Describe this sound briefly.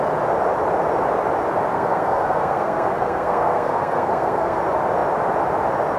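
Steady outdoor background rumble, an even noise that holds at the same level with no distinct events.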